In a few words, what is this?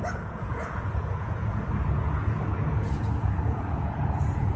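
dog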